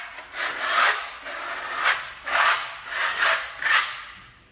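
Hand spatula scraping textured silver coating across a tabletop, drawing it off in about six sweeping strokes. Each stroke is a short rasping scrape that fades away.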